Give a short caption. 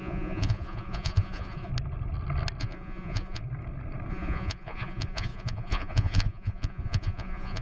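A ride along a rough dirt track recorded on a mounted action camera: a steady low rumble of movement with frequent sharp knocks and rattles from the bumpy ground.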